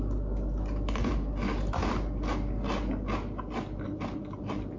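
Crunchy Takis rolled corn tortilla chips being chewed: a run of sharp crunches, about three a second, the loudest about two seconds in.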